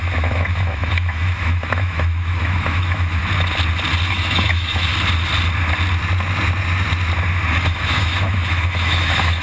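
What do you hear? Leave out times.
Airflow buffeting the microphone of a camera mounted on a hang glider in flight: a steady loud rushing with a deep rumble underneath.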